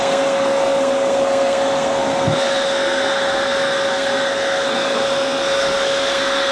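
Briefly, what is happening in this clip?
Shop vacuum hooked to a Kreg pocket-hole jig running steadily with a constant whine.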